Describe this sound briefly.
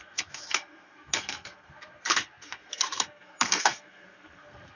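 Plates, bowls and serving spoons of a dinner set clattering and clinking as they are picked up and set down against each other, in short clusters of knocks with gaps between.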